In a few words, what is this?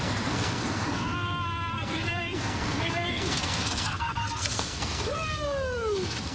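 roller coaster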